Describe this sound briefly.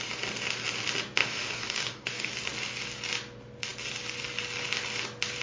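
Stick (arc) welder joining a steel post to a steel beam.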